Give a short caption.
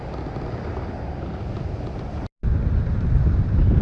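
Airflow rushing and buffeting over an action camera's microphone on a hang glider in flight.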